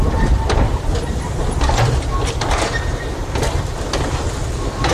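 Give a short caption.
Narrow-gauge steam train of empty four-wheeled slate wagons rolling away, with irregular clanks and clicks from the wagons and running gear over a low rumble.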